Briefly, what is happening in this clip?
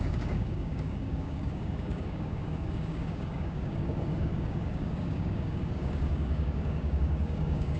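City bus running along the road, heard from inside the cabin near the driver: a steady low engine and road rumble.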